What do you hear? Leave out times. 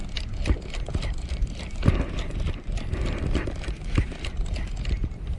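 Wind rumbling on the microphone over irregular knocks and taps on an inflatable boat rocking in choppy water.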